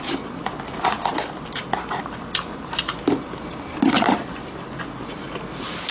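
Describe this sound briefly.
A person chewing and eating stir-fried pork with chopsticks.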